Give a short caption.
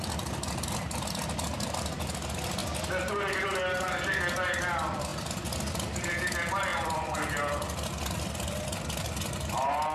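A drag-race car's engine idling with a steady low rumble, with people's voices talking over it.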